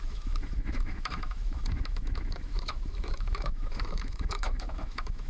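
Wind buffeting the action-camera microphone with a steady low rumble, over a run of sharp clicks and taps from fishing tackle being handled while a hooked fish's tangled lures are worked free.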